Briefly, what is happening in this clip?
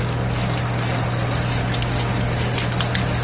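Gloved hands unscrewing galvanized steel plumbing fittings, a hex bushing and coupling used as a homemade bearing puller: light, irregular clicks and ticks of metal and threads, over a steady low hum.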